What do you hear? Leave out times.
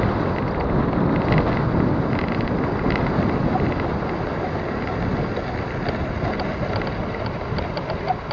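Wind rushing over the microphone and the rolling rumble of a bicycle ridden along a city bike lane, with scattered light clicks and rattles from its worn drivetrain: a shot bottom bracket, a worn rear sprocket and chain, which make it sound like a bucket of bolts.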